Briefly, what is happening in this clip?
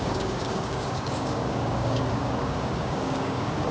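Hand trigger spray bottle squirting cleaner onto a steel car subframe in a quick run of short spritzes.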